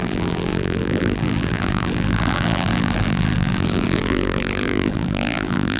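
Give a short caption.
Several dirt bike engines on a motocross track, revving up and dropping back as the riders accelerate, shift and brake. The overlapping engine pitches rise and fall over and over.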